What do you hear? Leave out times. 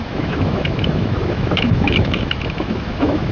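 Water sloshing and slapping against a small aluminum boat's hull, with light wind, and a few short ticks and knocks.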